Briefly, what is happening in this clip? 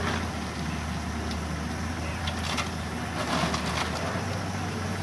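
Diesel engines of a Halla 130 wheel excavator at work and a loaded tractor standing beside it, running steadily at low revs.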